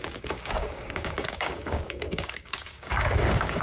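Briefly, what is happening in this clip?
Hands squeezing and crumbling chunks of gym chalk: irregular crunching and crackling, with sharp snaps as pieces break apart and powder shifts between the fingers.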